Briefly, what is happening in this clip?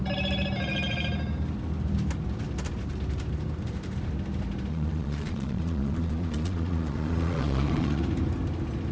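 Detroit Diesel 8V92TA two-stroke turbocharged V8, with four new pistons and liners, running steadily under way, heard from inside the bus's cab.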